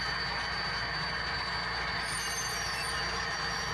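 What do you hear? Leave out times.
Model diesel locomotives' engine sound running steadily.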